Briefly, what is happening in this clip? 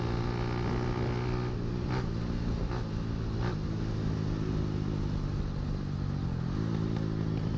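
Suzuki Intruder 125's single-cylinder four-stroke engine running under way.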